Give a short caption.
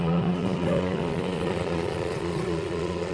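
A steady low mechanical hum, as from a running motor, with no sharp events.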